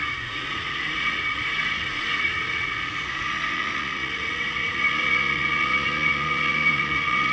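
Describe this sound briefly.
Ski-Doo Summit 850 E-TEC snowmobile's two-stroke twin engine running, its pitch wavering with the throttle.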